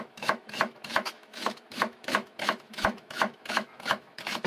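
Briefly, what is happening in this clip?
Kitchen knife chopping leek on a wooden cutting board.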